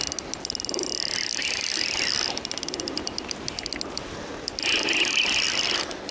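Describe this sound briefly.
Fishing reel ticking in quick runs of close, even clicks while a hooked trout is on the line, over a steady background hiss.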